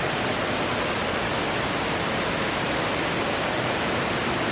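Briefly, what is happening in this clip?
Steady rush and splash of water from the fountain jets and small rock cascades of an indoor garden pond.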